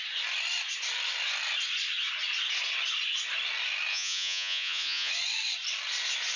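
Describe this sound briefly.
A pair of Quaker (monk) parakeets calling nonstop: a dense, unbroken run of high-pitched squawks and chatter.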